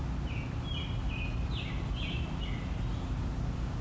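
A bird chirping: a quick run of about seven short, high notes in the first three seconds, over a steady low background hum.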